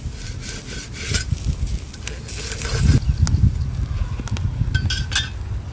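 A metal knife blade scraping over the crisp, charred skin of a spit-roasted goose in uneven rasping strokes.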